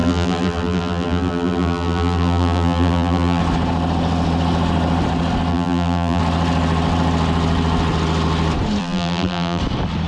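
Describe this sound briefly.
Caterpillar 3406B diesel engine of a 1984 Peterbilt 362 cabover running under way with a steady drone.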